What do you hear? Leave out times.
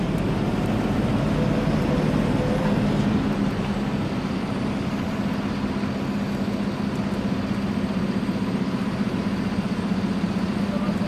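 Truck-mounted mobile crane's diesel engine running steadily while hoisting a large fuel storage tank.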